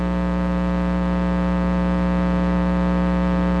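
Steady electrical mains hum with many even overtones, unchanging throughout; no other sound stands out.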